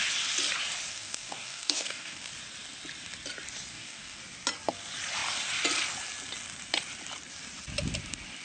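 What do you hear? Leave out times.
Food sizzling and frying in a pot while being stirred.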